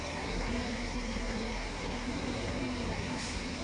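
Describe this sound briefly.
GBRF Class 66 diesel locomotive's EMD 710 two-stroke V12 engine running at low power as it approaches slowly: a steady, even hum with a low drone.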